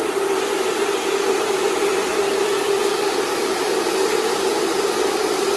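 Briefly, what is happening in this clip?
A steady mechanical hum from a Bobcat T770 compact track loader.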